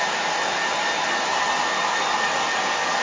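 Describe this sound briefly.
Handheld blow dryer running steadily, blowing a dog's coat dry: an even rush of air with a thin, steady high whine.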